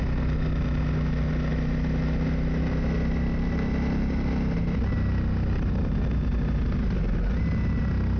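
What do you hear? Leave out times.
Motorcycle engine running under way, its pitch rising and falling several times as the rider changes speed and gears.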